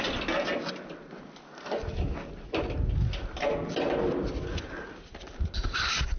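Irregular scuffing, scraping and knocking of shoes and gloved hands on wooden boards and a sheet-metal edge, with clothing rustling, as a person clambers down; the longest scrape comes near the end.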